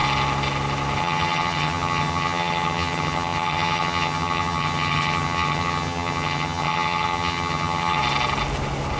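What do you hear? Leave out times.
Pitching machine's motor running with a steady low hum and a fainter, higher whine.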